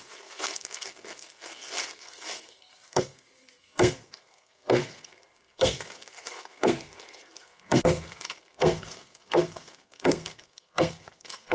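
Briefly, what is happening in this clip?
A blade chopping into wood.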